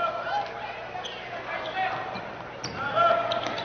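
Basketball game sounds in a gym: a ball being dribbled on the hardwood floor and several short, high sneaker squeaks, over a steady background of crowd noise.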